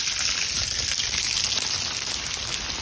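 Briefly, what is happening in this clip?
Steady patter of falling water, a dense hiss made of many small drops.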